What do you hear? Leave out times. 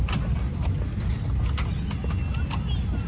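Cabin noise inside a parked Boeing 747-8: a steady low rumble from the air system, with scattered clicks and clatter as passengers get up and take down their bags, over murmured chatter.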